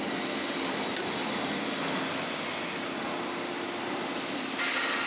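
Vacuum membrane press machinery running with a steady whirring hum and hiss. A single sharp click comes about a second in, and a louder hiss joins near the end.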